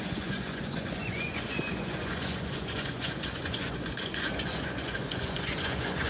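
Zwartbles sheep eating from a feed trough: a patter of small crunching clicks that comes thicker in the second half.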